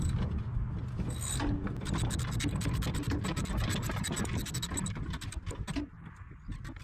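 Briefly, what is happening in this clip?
Scissor jack being cranked by hand with a long handle, its screw and steel arms scraping and clicking rapidly as it is wound.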